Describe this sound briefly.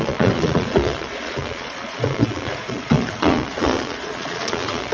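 Cardboard boxes knocking and clattering on a small mecanum-wheel conveyor module as its driven wheels carry them along.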